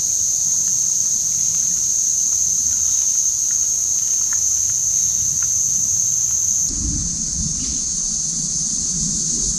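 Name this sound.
insects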